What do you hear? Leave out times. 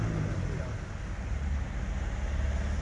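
Street traffic.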